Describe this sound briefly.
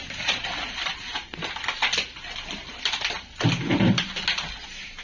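Dried pigeon droppings and soiled cardboard being scraped and torn off a cage floor by hand and with a wooden stick: irregular scraping, crackling and knocks.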